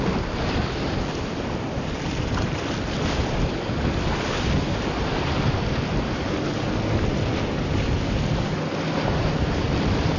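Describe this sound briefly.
Wind buffeting the microphone over the wash of waves and surf.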